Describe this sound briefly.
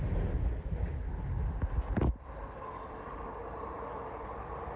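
AirTrain JFK car under way, heard from inside the cabin.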